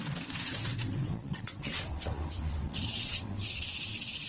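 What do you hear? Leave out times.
Hand sanding a small wooden spatula with folded sandpaper: the paper rasps over the wood in back-and-forth strokes.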